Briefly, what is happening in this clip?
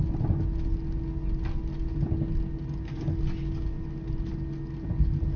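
Airliner cabin noise while taxiing: a steady drone of the jet engines and cabin air with a low rumble.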